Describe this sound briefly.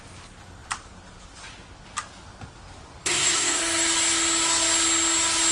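A few sharp knocks and clicks.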